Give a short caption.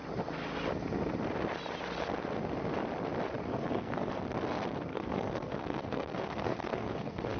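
Sport motorcycle engine idling steadily.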